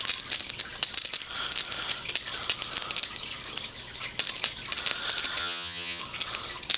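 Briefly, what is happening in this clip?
A ferro rod scraping and picking at a fibrous fire-starter patty to fluff up its fibres: a steady, dense, fine scratching that goes on without a break.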